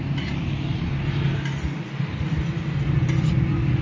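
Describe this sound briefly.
Steady low engine drone of street traffic, with a few short clinks of a metal serving spoon against a glass bowl and an aluminium rice pot as rice is scooped out.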